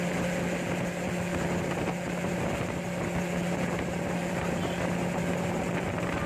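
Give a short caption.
Gyrocopter in flight: its engine and propeller drone steadily over wind rushing past the open cockpit.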